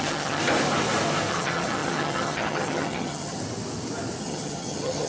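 Loud hiss of a tall flame flaring up from a pan on a kitchen range. About three and a half seconds in it drops to a quieter sizzle of burger patties cooking on a grill over open fire.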